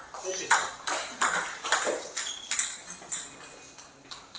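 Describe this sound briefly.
Table tennis ball clicking off rackets and the table in rallies, the clicks coming in runs with short pauses between points.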